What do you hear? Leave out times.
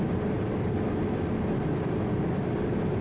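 Steady, even drone of a Boeing 787-8 jet airliner.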